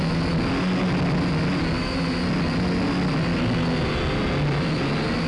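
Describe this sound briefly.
Small quadcopter drone's electric motors and propellers whining steadily close to the microphone, the pitch dipping and rising as it is flown in gusty wind. Wind rumbles on the microphone underneath.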